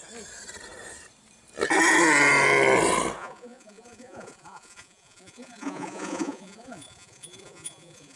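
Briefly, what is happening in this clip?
Humped brown bull bellowing: a few calls.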